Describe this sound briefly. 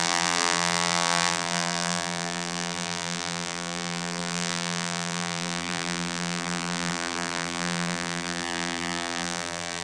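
Engines of lifted 4x4 mud trucks on 44-inch tires running and revving as they wade through creek water, pitch rising and falling with the throttle over a steady wash of splashing water and mud.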